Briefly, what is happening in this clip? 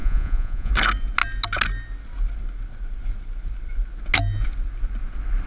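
Mountain bike descending a bumpy dirt trail, heard from a camera on the rider: a steady low rumble of wind and vibration with the bike rattling, broken by sharp knocks as it hits bumps.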